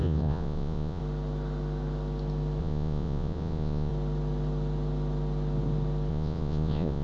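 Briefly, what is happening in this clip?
Steady electrical mains hum: a low, even buzz with a stack of evenly spaced overtones.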